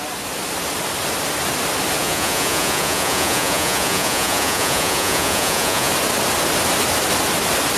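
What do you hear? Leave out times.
Waterfall: white water plunging into a rocky pool with a steady, dense rushing noise.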